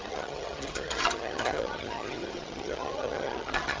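Background chatter of people talking, with a few sharp metallic clanks as a stainless-steel portable gas grill's pizza-oven top is lifted off.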